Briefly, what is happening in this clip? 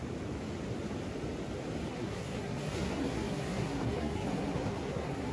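Ocean surf breaking and washing up a sandy beach, a steady rushing that swells and eases as each set of waves comes in.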